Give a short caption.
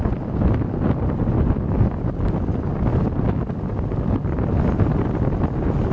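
Wind buffeting the microphone over the steady rumble of a vehicle driving at highway speed on a paved road.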